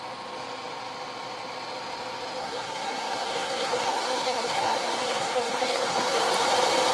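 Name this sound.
blower fan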